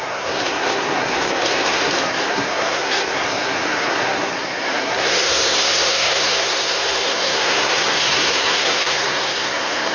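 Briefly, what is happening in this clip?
Shark DuoClean upright vacuum cleaner running on its hard-floor setting over tiles: a steady motor hum and airflow rush.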